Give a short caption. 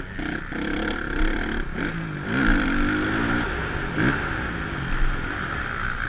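Honda motocross bike's engine revving up and falling back over and over as the rider works the throttle and shifts through the gears on a dirt track. Rushing noise and sharp knocks and clatter from the bike over the bumps run along with it.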